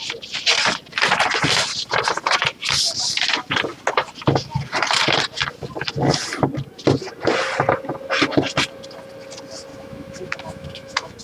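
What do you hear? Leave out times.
Origami paper being folded and creased by hand on a tabletop: irregular crinkling, rustling and scraping as the paper is pressed flat and slid.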